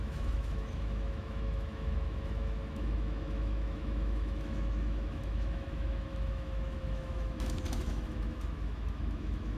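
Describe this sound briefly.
Scania N250UD double-decker bus heard from the top deck on the move: a steady low rumble from its five-cylinder diesel engine and the road.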